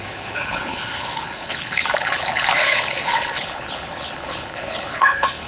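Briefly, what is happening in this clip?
Liquid jelly mix being poured into ice-candy cups, a soft trickle.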